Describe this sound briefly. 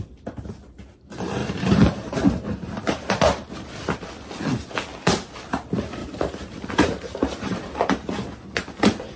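Packaging being handled and a cardboard box opened on a table: scattered knocks and taps with bursts of rustling.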